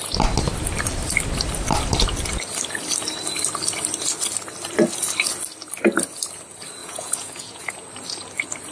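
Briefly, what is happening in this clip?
A spatula stirring thick curry gravy in a non-stick pot.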